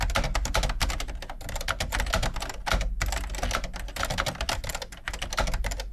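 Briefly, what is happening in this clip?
Continuous typing on a Leading Edge 8815K keyboard with Keytek inductive key switches and PBT keycaps.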